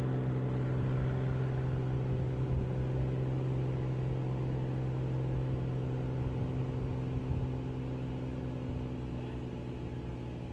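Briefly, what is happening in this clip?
Single-engine floatplane's propeller engine at take-off power, a drone that slowly fades as the plane climbs away. A steady low hum runs beneath it.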